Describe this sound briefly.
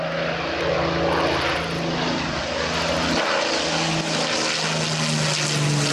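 de Havilland Mosquito's twin Rolls-Royce Merlin V12 engines running in a low flypast, the propeller and engine sound growing steadily louder as the aircraft comes close.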